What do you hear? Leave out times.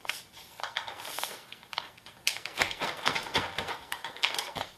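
Plastic vacuum-sealer bag crinkling and rustling with irregular clicks and taps as raw chicken necks are packed into it by hand.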